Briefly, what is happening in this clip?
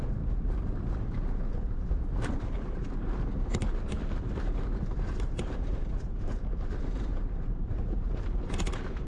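Off-road vehicle driving over a gravel dirt trail, heard from a hood-mounted camera: a steady low rumble of wind and tyres with scattered knocks from gravel and bumps.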